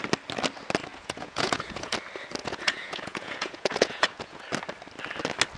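Rapid, irregular clicks, knocks and rustling from a handheld camera being jostled against the microphone while riding a bicycle uphill.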